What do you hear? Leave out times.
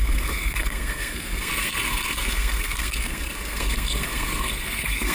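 Lake water sloshing and splashing against a swimmer and an inflatable rubber boat, with a few sharp knocks, over a steady low rumble.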